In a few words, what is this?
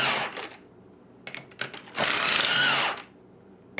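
impact wrench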